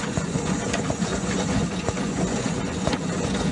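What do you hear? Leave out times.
Miniature steam locomotive heard from the footplate.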